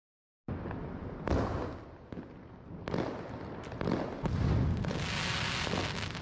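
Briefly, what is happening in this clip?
A 4-inch aerial firework shell (sky shot) going off.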